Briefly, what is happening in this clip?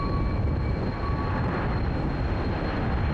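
Boeing 787-9 twin-engine jetliner at takeoff thrust during lift-off and initial climb.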